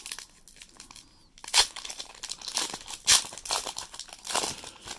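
Foil wrapper of a Magic: The Gathering Ikoria booster pack crinkling and tearing as it is ripped open by hand, in irregular crackles with a couple of sharper, louder rips partway through.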